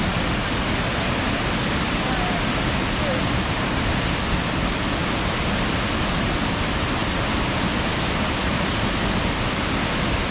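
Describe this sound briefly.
Burney Falls waterfall plunging into its pool: a loud, steady rush of falling water.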